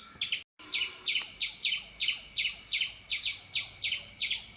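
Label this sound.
animal chirps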